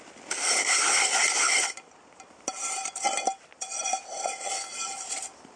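A blackened Eagle Products frying pan being scrubbed against crusty snow to scour off soot: three rasping scrapes, the first about half a second in, with a metallic ring from the pan sounding through the second and third.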